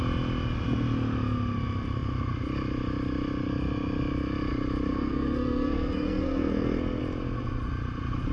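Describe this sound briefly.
Honda CRF250L's single-cylinder four-stroke engine running hard as the bike labours through deep soft sand, its revs rising and falling again and again.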